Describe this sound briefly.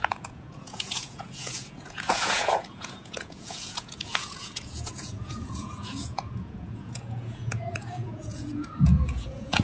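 Fingers squeezing and crumbling damp naphthalene (mothball) powder mixed with kerosene in a bowl.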